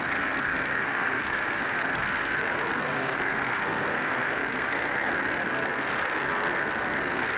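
Loud, steady drone of forge-shop machinery, with a hissing band high in pitch and no distinct hammer blows standing out.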